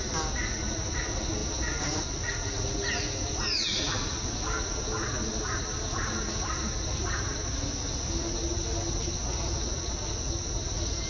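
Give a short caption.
Steady high-pitched drone of insects in the forest.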